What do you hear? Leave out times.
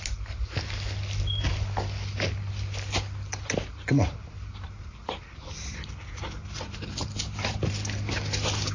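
A dog panting.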